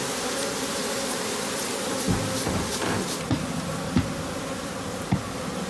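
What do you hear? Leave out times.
A swarm of honeybees buzzing steadily around a traditional log hive opened for its combs to be cut out.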